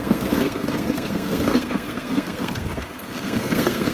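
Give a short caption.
Dog sled running over packed snow behind a husky team: a continuous rushing, scraping noise from the runners and the ride, with scattered brief knocks.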